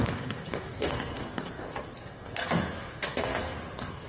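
Badminton rackets hitting a shuttlecock: a string of sharp smacks at irregular intervals during rallies, over the general noise of a sports hall.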